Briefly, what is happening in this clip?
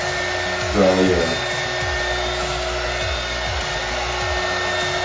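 A small handheld heat gun blowing steadily, a continuous hiss of air with a steady electric hum. It is drying the glue coat on a glitter-covered wine glass.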